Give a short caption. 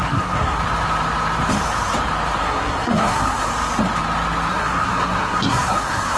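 Flatbed recovery truck's engine idling steadily, with a few short knocks and clunks.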